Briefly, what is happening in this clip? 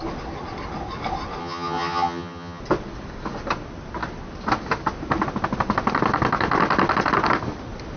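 Wire whisk clicking and scraping in a mixing bowl as water is stirred into frying mix for a thick batter, with scattered sharp taps against the bowl.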